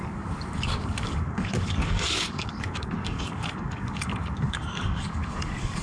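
A person eating cooked mud crab claw meat: chewing, with small scattered clicks and crackles of shell. Under it runs a low rumble of the camera being handled close to the microphone.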